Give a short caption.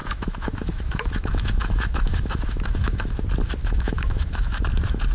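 Running footsteps on a loose dirt and gravel track, a fast run of footfalls, over a steady low rumble on the microphone of the runner's hand-held camera.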